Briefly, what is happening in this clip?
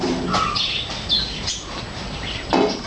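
Small birds chirping and twittering.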